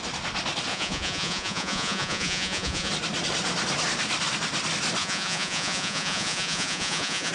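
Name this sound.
steam train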